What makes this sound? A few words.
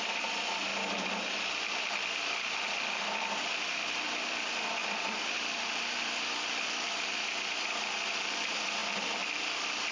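grinder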